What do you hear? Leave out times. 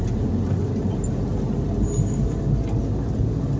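Steady low rumble of a car driving, heard from inside the cabin, with a few faint ticks.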